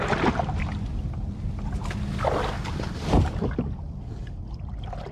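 Clothing and gear rustling and knocking close against a body-worn camera while a hunter packs up, over a steady low rumble. The knocks are loudest at the start and again about three seconds in.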